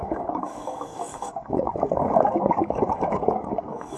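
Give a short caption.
Scuba diver breathing underwater through a demand regulator.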